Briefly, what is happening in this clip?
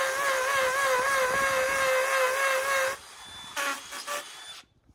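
DeWalt cordless drill on its hammer setting, drilling a 7 mm masonry bit into a brick wall's mortar joint.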